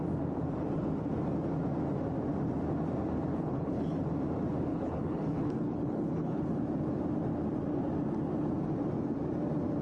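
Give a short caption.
Steady cabin noise of a Boeing 737-800 in flight: its CFM56-7B turbofan engines and the rush of air over the fuselage, heard from inside the passenger cabin, loud and unchanging.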